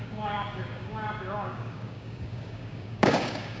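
A pitched baseball smacks into a catcher's mitt about three seconds in: one sharp, loud pop with a short ring-out. Before it a man speaks briefly, over a steady low hum.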